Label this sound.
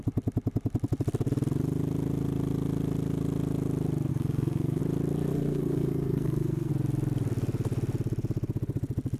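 ATV engine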